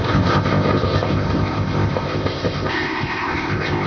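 Steady rumble of a moving train, with a train horn sounding one steady note starting about three seconds in.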